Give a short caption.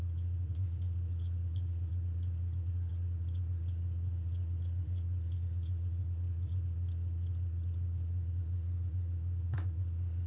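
Loud, steady low electrical hum with fainter overtones, the kind given off by mains-powered bench equipment or picked up by the recording.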